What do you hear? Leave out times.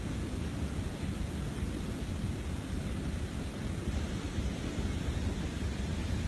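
Rushing river water running below, a steady, even roar with a deep rumble.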